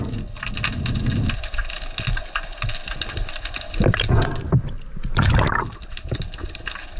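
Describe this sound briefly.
Water sounds on a spearfisher's camera: a muffled underwater rumble with scattered clicks.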